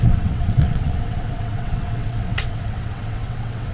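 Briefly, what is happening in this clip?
Steady low rumble of the Sunrise Izumo sleeper train running, heard inside a small compartment.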